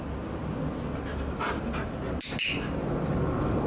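A handheld dog-training clicker pressed and released: two sharp clicks close together, a little past halfway, marking the moment the husky puppy does the right thing, followed by a food reward.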